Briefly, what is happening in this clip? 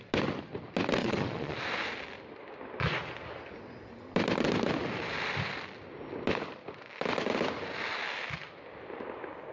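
Consumer firework batteries (cakes) firing.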